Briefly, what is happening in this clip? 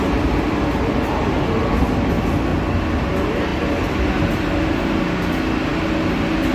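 Buenos Aires Subte Line E subway train running: a steady rumble of wheels on rail with a faint whine.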